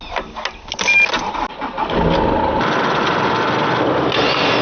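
Ultra Winch PDX MK4 electric winch motor running steadily on a test spin from its wired remote, after a few sharp handling clicks in the first two seconds.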